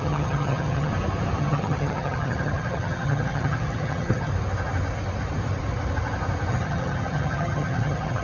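A 1999 GMC Sierra's Vortec engine idling steadily with the hood open, a low even hum. Two short sharp clicks stand out, about halfway through and near the end.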